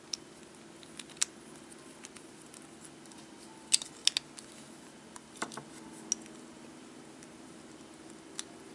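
Metal and plastic Beyblade parts clicking and tapping as they are handled and fitted together during assembly: a scattering of short, sharp clicks, the loudest two about three and a half seconds in.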